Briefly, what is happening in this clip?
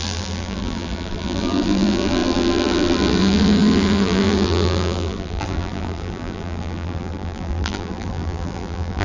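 Front-loader garbage truck's diesel engine idling, with sharp knocks and bangs of a plastic wheeled cart being handled and tipped into the carry can.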